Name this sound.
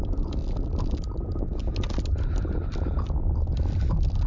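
ambience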